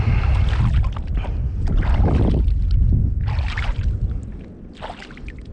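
Wind rumbling on the microphone, with water sloshing and splashing in several short rushes.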